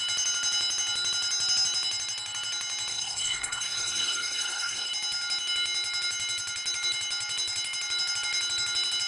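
Emdeko model 115-A wind-up heat detector bell, a 6½-inch gong, ringing continuously and very loud under rapid, evenly spaced clapper strokes, with a bright ring of several high overtones that holds steady.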